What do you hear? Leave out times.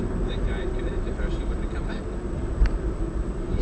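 Road and engine noise heard from inside a moving car: a steady low rumble of tyres on asphalt, with scattered light clicks and knocks.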